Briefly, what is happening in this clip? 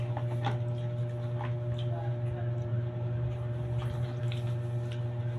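Steady electric fan hum, with scattered light clicks and taps over it.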